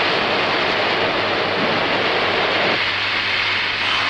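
Molten ferrosilicon running from a tapped ferroalloy smelting furnace, heard as a steady, noisy rush. The lower part of the sound thins out about three seconds in.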